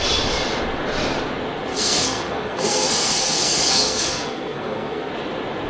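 CNC five-axis machining centre hissing in a series of short bursts, the longest lasting about a second and a half near the middle, over a steady low machine hum.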